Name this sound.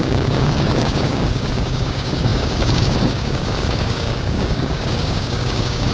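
truck engine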